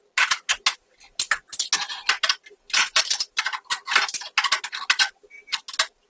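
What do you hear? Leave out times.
Irregular small clicks, taps and scrapes of hands handling the metal Snapmaker 2.0 dual extrusion module as it is bolted onto the printer's linear module, with a few sharper clicks.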